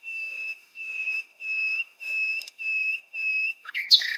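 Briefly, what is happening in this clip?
A bird calling: a run of about seven evenly spaced whistled notes, each held on one steady pitch.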